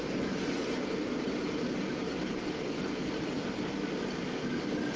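Steady low hum with a fainter hiss above it: the running pumps and circulating water of a reef aquarium, with no distinct events.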